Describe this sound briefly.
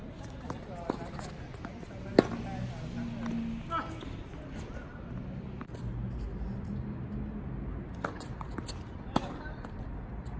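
Tennis ball struck by rackets and bouncing on an outdoor hard court.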